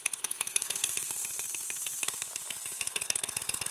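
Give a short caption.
Model steam engine running on compressed air, a fast, even beat of exhaust puffs and mechanism.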